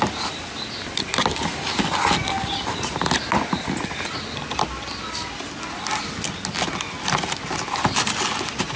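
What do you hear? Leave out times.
Irregular small clicks and taps of a precision screwdriver working screws out of a phone's plastic back frame, with the phone being handled on a table.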